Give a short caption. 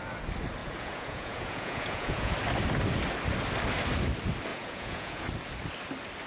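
Strong gusting wind buffeting the microphone.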